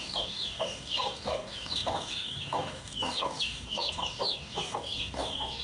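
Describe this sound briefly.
Chickens clucking in short repeated notes, with a constant stream of quick, high, falling peeps over them.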